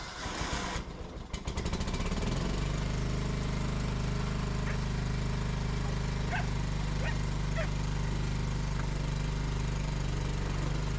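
John Deere lawn tractor engine starting: rough and uneven for about the first two seconds, then catching and running steadily.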